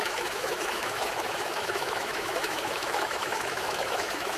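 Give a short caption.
Small waterfall and stream splashing steadily over mossy rocks.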